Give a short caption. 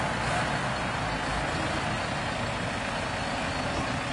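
Heavy farm tractors' six-cylinder diesel engines running in mud, one of them straight-piped.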